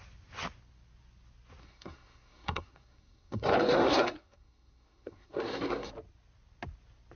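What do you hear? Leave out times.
A wooden-and-metal school chair scraping on the floor as it is pushed back.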